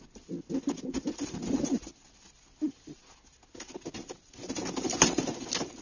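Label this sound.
pigeon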